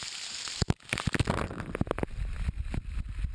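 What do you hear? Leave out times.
Waterfall rushing, growing steadily louder as it is approached, with a few scattered sharp clicks.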